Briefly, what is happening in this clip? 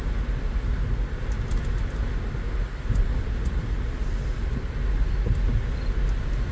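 Road noise inside a moving car's cabin: a steady low rumble of tyres and engine.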